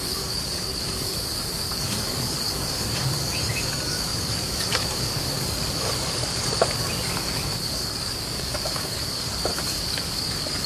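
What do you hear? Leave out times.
Insects, such as crickets, chirring steadily at one high pitch.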